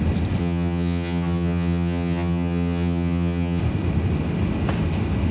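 Steady low cabin roar of an Airbus A380-800 climbing after takeoff: engine and airflow noise heard from a window seat inside the cabin, with a faint steady high tone above it.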